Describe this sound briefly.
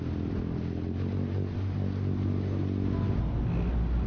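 A boat's engine running with its wake churning and splashing behind it and wind on the microphone.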